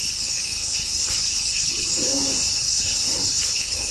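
A steady, loud chorus of crickets and other night insects, shrilling high and unbroken. A brief low, voice-like call comes about two seconds in.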